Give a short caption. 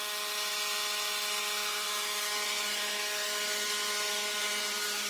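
Lightweight Ryobi leaf blower running steadily, a constant motor whine over the rush of air from its nozzle as it blows across the path and grass.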